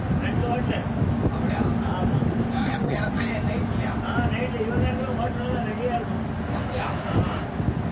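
Bus running on the road, heard from inside the passenger cabin: a steady, loud low engine and road drone with cabin rattle.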